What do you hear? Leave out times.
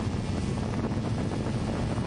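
Multirotor camera drone's propellers and motors running steadily, a loud, even, pitched hum over a rushing noise.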